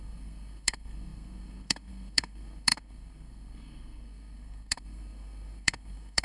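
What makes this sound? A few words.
computer mouse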